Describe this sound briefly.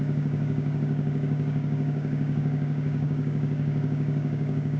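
A vessel's engine running steadily with an even, regular throb and a low hum.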